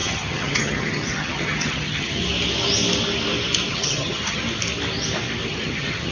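A bird chirping: short, high, rising chirps repeated about once a second over a steady outdoor hiss, with a couple of faint clicks.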